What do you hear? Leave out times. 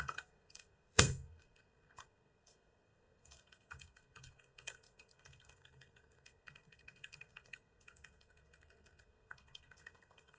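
Typing on a Razer DeathStalker V2 Pro low-profile keyboard with red linear switches: rapid key presses.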